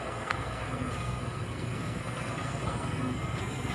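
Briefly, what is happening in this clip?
Road traffic close by.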